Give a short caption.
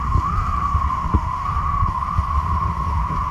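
Wind rushing over a camera mounted on a kite line.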